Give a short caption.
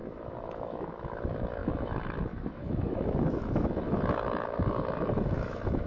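Firefighting helicopter with a water bucket slung beneath it flying in and passing low overhead.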